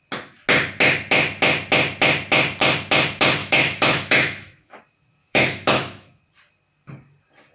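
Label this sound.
hammer drill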